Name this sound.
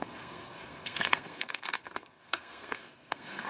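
plastic bag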